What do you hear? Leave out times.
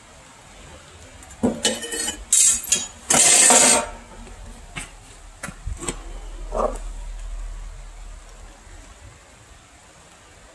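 Steel crucible tongs and a crucible clinking and scraping while molten copper is poured into a metal mould.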